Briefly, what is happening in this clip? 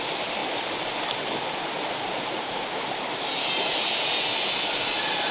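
A shallow forest stream runs steadily over rocks.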